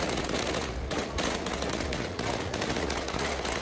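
Fireworks going off: a dense, continuous crackle of rapid small bangs.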